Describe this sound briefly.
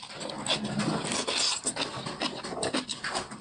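Close-up chewing of napa cabbage kimchi: irregular wet, crunchy mouth sounds.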